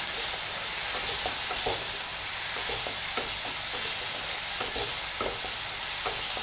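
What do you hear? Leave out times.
Tomato, garlic, ginger and green chillies frying in ghee in a non-stick kadhai: a steady sizzle.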